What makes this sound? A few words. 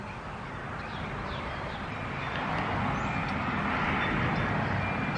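metal parts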